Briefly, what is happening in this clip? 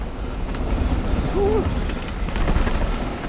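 Mountain bike running fast down a dirt forest trail: a continuous rumble of tyres on dirt, with scattered clicks and knocks as the bike rattles over bumps.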